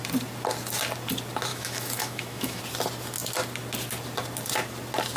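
Stampin' Dimensionals foam adhesive dots being peeled one by one off their backing sheet and pressed onto cardstock: a run of irregular small clicks and light paper rustles.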